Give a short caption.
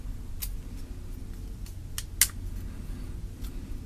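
Irregular small clicks and taps of fingers and a hobby knife working Kapton tape down over tube-socket pins on a circuit board, with a low steady hum underneath.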